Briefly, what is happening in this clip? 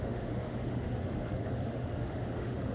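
Steady low hum and rumble with faint scattered ticks.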